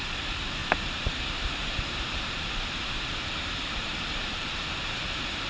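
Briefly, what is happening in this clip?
Steady rushing outdoor noise.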